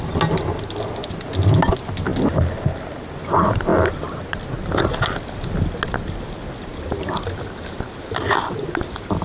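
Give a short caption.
Underwater handling noise from the spearfishing gear: an irregular run of clicks and knocks, a few of them sharp and loud, as heard through an underwater camera mounted on the speargun.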